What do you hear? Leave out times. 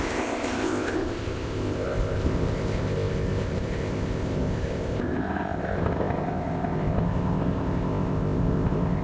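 Ford Mustang's engine and exhaust heard from inside the cabin, running loud under load at highway speed, its pitch rising and falling several times over steady road noise.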